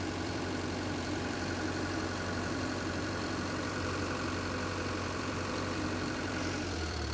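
Komatsu SAA4D107E-1 four-cylinder turbo-diesel engine of a Komatsu PW140-7 wheeled excavator idling steadily, heard close up in the open engine bay. Its low drone shifts slightly near the end.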